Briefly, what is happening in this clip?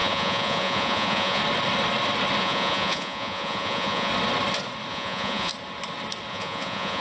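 Warner & Swasey No. 3 ram-type turret lathe running under power with a steady whine. Several sharp clicks come as the apron's forward/reverse feed lever is shifted, and the running sound dips briefly after some of them.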